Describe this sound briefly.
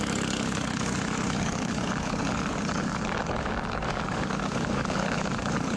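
Briggs & Stratton LO206 single-cylinder four-stroke kart engine running under racing load, heard onboard. Its note swells and eases as the kart goes through the corners.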